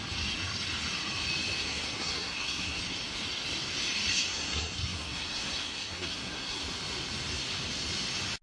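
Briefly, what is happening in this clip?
Freight train of hopper cars rolling on a far track: a steady low rumble of wheels on rail, with faint high squealing tones now and then.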